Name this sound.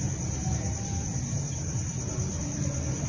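simmering pot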